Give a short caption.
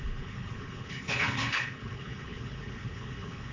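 Steady low machine hum.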